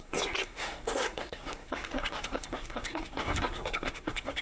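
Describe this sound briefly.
Plastic-gloved hands folding a slippery sheet of fresh jellyfish around chopped chili, herbs and peanuts: a run of many quick, wet clicks and crinkles from the gloves and the sticky, sauced sheet.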